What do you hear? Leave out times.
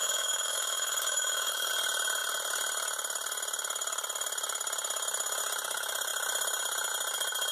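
Mechanical alarm of a Roger's antique wall clock going off: the hammer beats rapidly on the bell, making a steady, continuous metallic ring that starts suddenly and does not let up.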